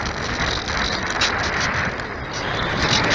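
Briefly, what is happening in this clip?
Rushing airflow and rattle picked up by a camera mounted on a radio-controlled glider in flight.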